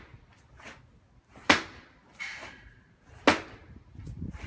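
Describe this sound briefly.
Karate punches landing on a makiwara, a wooden striking post with a rope-wrapped pad.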